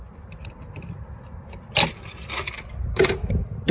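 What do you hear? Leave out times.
Pliers and wiring being handled inside a rooftop HVAC unit's electrical compartment: a few sharp clicks and knocks.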